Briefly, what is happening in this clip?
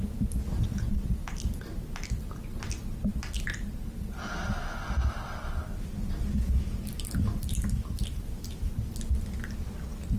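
Close-up wet mouth sounds: tongue licking and lips smacking right against the microphone. An irregular run of sharp wet clicks sits over a low rumble.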